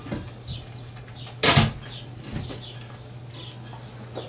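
Old roof being torn out: one loud, sharp bang about one and a half seconds in, over a steady low hum and short high chirps recurring about twice a second.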